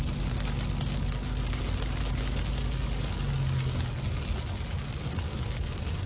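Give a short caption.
Car cabin noise while driving on a wet road in rain: a steady engine hum.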